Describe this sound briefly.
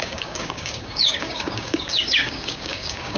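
Close-up eating sounds: chewing and lip-smacking on stir-fried duck, with clusters of wet, crunchy clicks coming again and again.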